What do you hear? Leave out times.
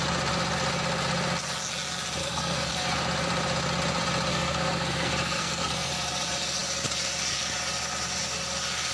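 Stationary single-cylinder diesel engine running steadily, driving a large circular saw blade that rips wooden planks. The hiss of the blade cutting wood sits over the engine's beat and grows and fades several times as boards pass through.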